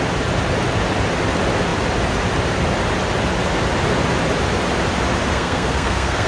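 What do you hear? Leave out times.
Heavy rain falling steadily on forest foliage as an even hiss, with strong wind. A few brief low thumps of wind buffeting the microphone.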